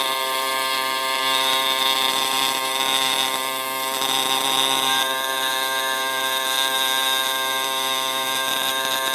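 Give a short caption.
AC TIG welding arc from an inverter welder buzzing steadily while tack welding a 1954 Nash Healey cast aluminum cylinder head.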